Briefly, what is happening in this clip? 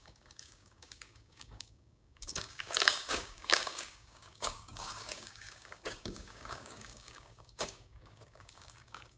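Hands squishing and kneading clear slime packed with foam beads, sequins and glitter.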